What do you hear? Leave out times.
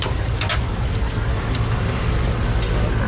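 Steady low rumble of the gas burner under a row of rectangular tamagoyaki pans.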